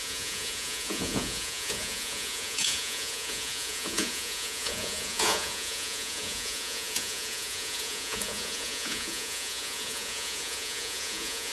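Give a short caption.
Oxtails and sautéed onion sizzling steadily in a pot as they are stirred, with scattered knocks and clinks of a utensil against the pot.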